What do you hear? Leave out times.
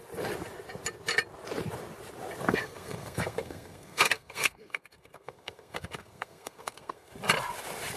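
Footsteps crunching in packed snow and handling noises as an interlocking aluminum traction mat is set under a tire.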